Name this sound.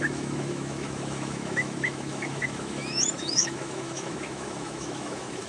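bulbul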